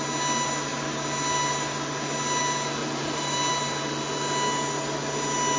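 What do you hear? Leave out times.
Laser engraver marking a stainless steel money clip.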